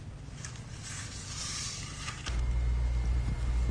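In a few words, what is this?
cat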